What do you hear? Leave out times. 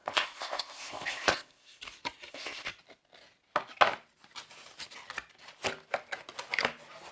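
Cardboard packaging and plastic toy parts being handled: irregular scrapes, knocks and rustles as pieces are pulled from the cardboard box tray and set down.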